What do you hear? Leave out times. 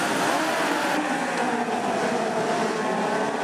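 Several racing motorcycle engines running and revving together, their pitches rising and falling across one another. The mix changes abruptly a few times.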